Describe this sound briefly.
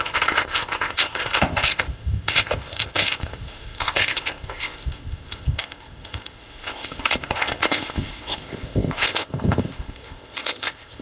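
Hand ratchet clicking, with metal clinks of tool and bolt, as the lower shock bolt is fitted and tightened through a coilover's bottom mount on the lower control arm. The clicks come irregularly, in short runs.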